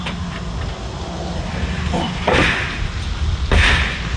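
Steel security door frame knocking against the door jamb as it is pushed into place, two knocks a little over a second apart, the second louder, over a low steady rumble.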